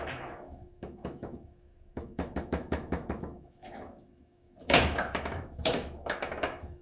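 Foosball table in play: sharp clacks and knocks as the ball is struck by the plastic players and the rods are worked fast, with a busy clatter at the start, a quick run of light ticks in the middle and the loudest knocks near five and six seconds in.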